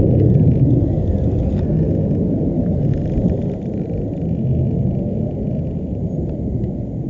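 A loud, low, unsteady rumble that eases slightly toward the end.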